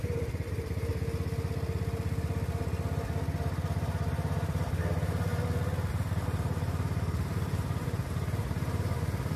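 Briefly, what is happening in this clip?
Small gasoline engine of a guided ride car running steadily as the car drives slowly along its track.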